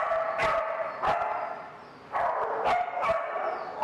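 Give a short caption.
Several dogs barking and yipping at once in quick, overlapping barks. It is a nonstop din of play barking from a group of dogs at rough play.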